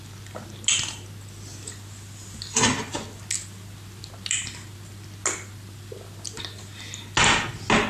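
Small, scattered sounds of someone eating and drinking at a table: soft mouth clicks from chewing a biscuit, a sip from a mug about two and a half seconds in, and two sharper knocks near the end as the mug is put down on the table.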